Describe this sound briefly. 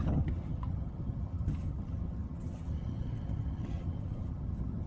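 A steady low hum throughout.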